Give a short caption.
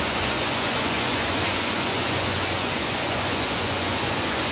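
Heavy rain falling steadily, with water streaming off a roof edge.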